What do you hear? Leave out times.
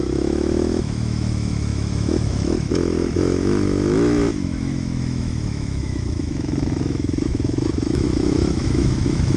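Off-road dirt bike engine running under load on a rough trail.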